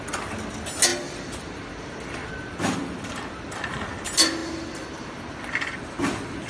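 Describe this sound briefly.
Automatic wire mesh panel welding machine running.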